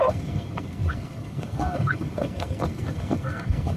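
Grey francolins calling: one short, loud call with a dipping-then-rising pitch right at the start, followed by a few faint soft chirps amid small clicks and rustles.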